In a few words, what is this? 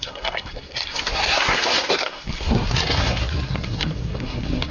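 wind noise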